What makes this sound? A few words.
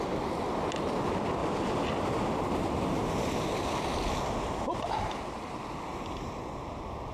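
ocean waves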